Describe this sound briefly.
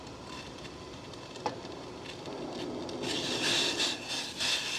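A few sharp knocks of a knife on a wooden cutting board as raw chicken breast is cubed.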